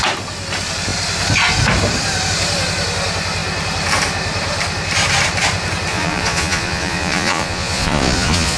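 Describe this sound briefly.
A four-wheeler's winch pulling the box off an E350 box truck: a steady motor hum and hiss.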